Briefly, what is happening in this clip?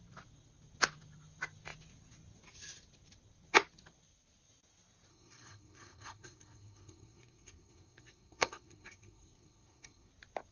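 Scattered sharp clicks and short crunchy crackles as a gold shell-shaped piece is pressed and crumbled between the fingers over a glass tray of slime base.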